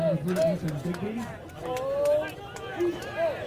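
Men's voices talking and calling, quieter than the play-by-play commentary, with a few sharp clicks.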